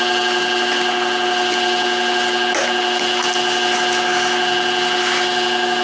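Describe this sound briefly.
Industrial sewing machine stitching leather: a faint steady motor hum, with a few scattered single clicks.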